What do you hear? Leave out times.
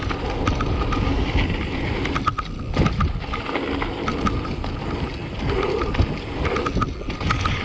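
Wind buffeting the microphone over the rumble and rattle of a mountain bike rolling fast down a dirt trail, with frequent knocks as it goes over bumps.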